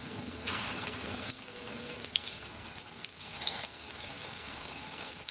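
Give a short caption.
Besan-battered cauliflower pieces deep-frying in hot oil in an aluminium karai.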